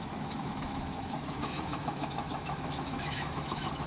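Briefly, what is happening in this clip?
Diesel engine of a miniature bulldozer running steadily as it works.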